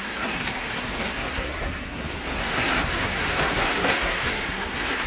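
Wind and open-ocean waves rushing past a moving boat, with wind buffeting the microphone. The rushing builds about a third of the way in and stays loud.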